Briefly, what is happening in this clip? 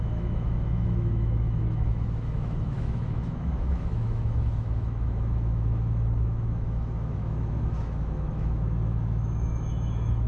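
Enshu Railway 2000-series electric train (set 2004F) heard from inside the car while running along the line: a steady low motor and running hum.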